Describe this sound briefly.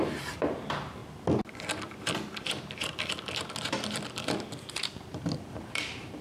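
Irregular small clicks, taps and rubbing as a folding pocket knife is handled and its screws are turned out with a precision screwdriver, the plastic handle scales and metal parts knocking and scraping together.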